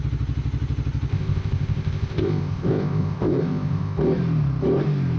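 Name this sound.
motorcycle engine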